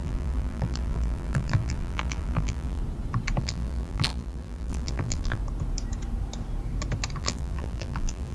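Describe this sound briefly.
Scattered, irregular clicks and taps of a computer keyboard and mouse, over a faint steady low hum.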